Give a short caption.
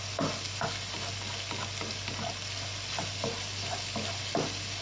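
Sausage, ham and onion slices frying in a nonstick pan, with a steady sizzling hiss. A wooden spatula stirring them knocks and scrapes against the pan at irregular moments.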